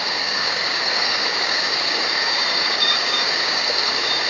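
Cricket-like insect chirping: a steady high trill with a fast, even pulse of about five beats a second.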